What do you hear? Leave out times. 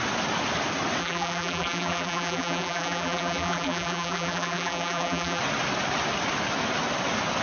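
Water pouring over a small waterfall into a foaming pool, making a steady, unbroken rush.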